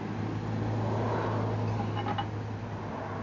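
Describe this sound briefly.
Ratcheting combination wrench clicking rapidly as its pawl slips on the back-strokes while loosening a 17 mm caliper bracket bolt.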